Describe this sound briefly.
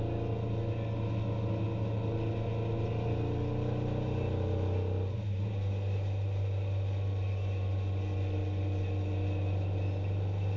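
Vehicle engine running steadily while driving, with a strong low note and its overtones.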